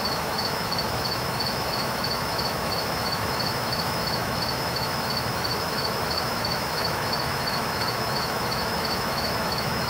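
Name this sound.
cricket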